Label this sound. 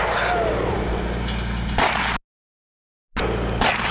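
bangs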